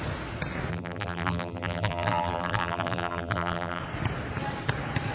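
Volleyballs being set and passed by many players at once: irregular slaps and thuds of balls on hands and floor over a steady background of voices.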